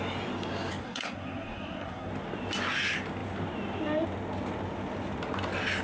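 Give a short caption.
Adjustable dumbbells and their weight plates being handled in and out of their cradles: a string of separate metallic clanks and clicks, two of them ringing.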